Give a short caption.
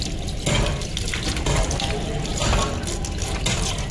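Water from a garden hose running over a dog's wet coat as it is rinsed, splattering onto a concrete floor in irregular small splashes.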